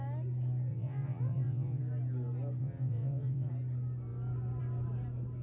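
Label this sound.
boat engine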